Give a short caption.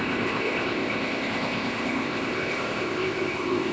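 Workhorse upright vacuum cleaner running steadily as it is pushed over carpet.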